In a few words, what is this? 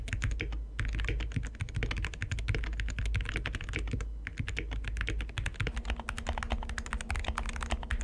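mechanical keyboard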